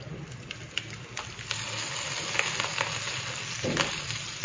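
Beef chops sizzling in oil in a frying pan: a steady hiss with frequent small crackling pops, and a couple of duller knocks about three and a half seconds in.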